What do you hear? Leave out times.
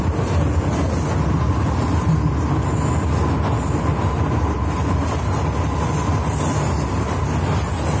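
MTR M-Train electric multiple unit heard from inside the carriage, running through a tunnel: a loud, steady rumble of wheels and running gear with a faint whine on top.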